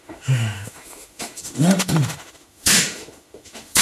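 A man's low, wordless groans in pain, then a sharp open-handed slap on bare skin of the chest from a percussive massage stroke about three seconds in, with another slap right at the end.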